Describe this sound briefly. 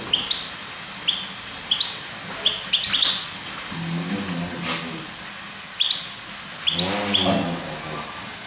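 European goldfinch calls: short high chirps in quick clusters of two to five, repeated throughout.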